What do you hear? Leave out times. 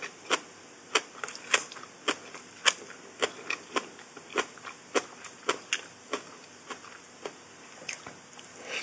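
Close-miked chewing of crunchy food.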